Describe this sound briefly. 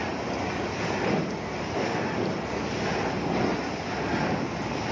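Steady din of heavy diesel machinery running: a concrete mixer truck and a piling rig at work.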